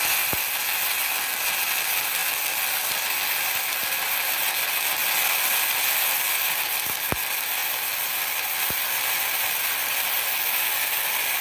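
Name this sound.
MIG welder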